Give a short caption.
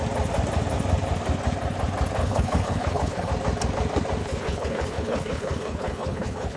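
Single-cylinder diesel engine of a loaded công nông farm truck running on the move, a steady fast chugging.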